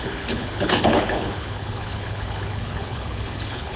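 Milkfish spring rolls (bangus shanghai) deep-frying in a pot of hot oil, a steady sizzle, with metal tongs knocking lightly against the rolls and pot about a second in as they are turned and lifted out.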